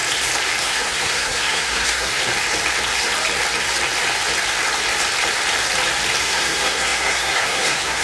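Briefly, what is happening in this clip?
Audience applauding steadily, a dense, even clapping with no pause.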